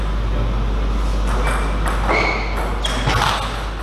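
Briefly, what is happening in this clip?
Table tennis ball clicking off bats and bouncing on the table in short rallies, in scattered groups of sharp hits, over a steady low hum.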